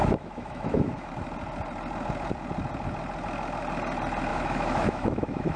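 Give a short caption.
The Case 504BDT 8.3-litre six-cylinder turbo diesel engine of a 1975 Case 1370 tractor running.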